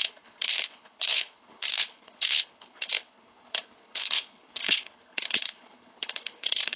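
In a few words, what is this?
ratchet wrench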